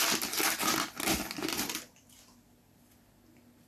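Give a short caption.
Foil trading-card sachet (Panini FIFA 365 Adrenalyn XL pack) being torn open and crinkled by hand.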